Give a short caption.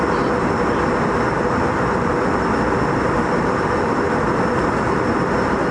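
Steady cabin noise of an Airbus A321 airliner in flight: engine and airflow noise, even in level, with a faint steady hum underneath.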